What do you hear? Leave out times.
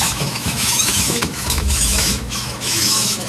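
Steel ski edge being sharpened with a hand file in an edge guide.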